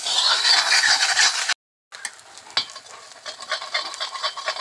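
An egg frying in an iron kadai of spiced beef brain: a loud sizzle that cuts off after nearly two seconds, then a quieter sizzle with a metal spatula stirring and scraping the pan.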